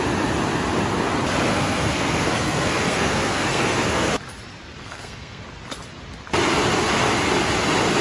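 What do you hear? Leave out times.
Steady rushing of Catarata del Toro, a tall waterfall heard across a gorge.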